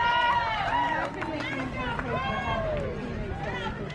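Several voices shouting and calling out over one another, loud at first, then falling away about a second in to scattered calls.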